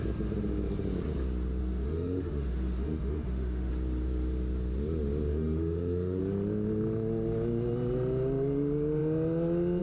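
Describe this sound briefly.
Kawasaki ZX-25R's 250 cc inline-four running through a DX Generation GPR aftermarket exhaust while riding, its pitch rising and falling with the throttle.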